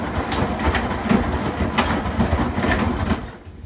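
Front-loading washing machine drum turning on a delicates wash cycle, with a low motor rumble and the wet clothes and water sloshing and dropping in the drum in irregular splashes. The drum stops near the end, the pause in the wash rhythm before it turns again.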